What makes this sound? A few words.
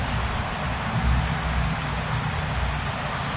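wind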